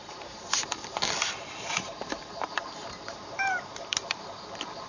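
A cat gives one short meow about three seconds in, among scattered taps, knocks and rustling noises.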